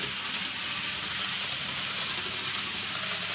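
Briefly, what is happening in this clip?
N gauge model Peak diesel locomotive running on its track at full power.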